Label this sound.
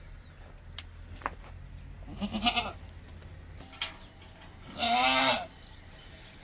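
goat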